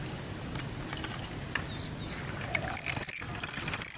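Spinning reel's drag buzzing in short bursts from about three seconds in, as a big hooked catfish pulls line off against the bent rod; quiet before that.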